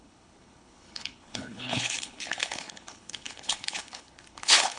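Foil wrapper of an NBA Hoops basketball card pack crinkling and tearing as it is pulled open by hand, a run of sharp crackles with a louder burst near the end.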